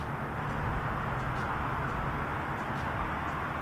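Steady low hum of outdoor background noise with no distinct event, and a faint click near the end.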